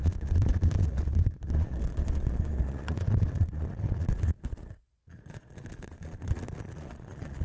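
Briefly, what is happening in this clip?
Short, rough stubble scratched and rubbed directly against a handheld recorder's microphone capsule: dense crackling scratches over a heavy low rumble.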